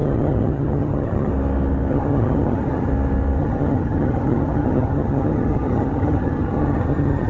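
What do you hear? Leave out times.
Kawasaki Ninja 250R's parallel-twin engine running while the bike is ridden, heard onboard.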